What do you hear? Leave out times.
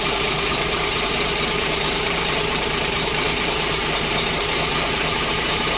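Foton dump truck's diesel engine running steadily while the hydraulic hoist is worked to raise and lower the dump box in a test.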